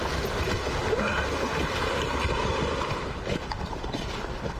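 A small woodland brook running steadily over rocks, close by. A few soft rustles come in near the end.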